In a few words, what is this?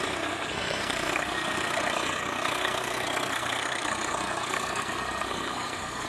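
tractor engine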